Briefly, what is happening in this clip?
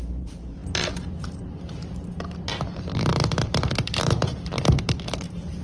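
Hard clear plastic cake dome handled in the hands.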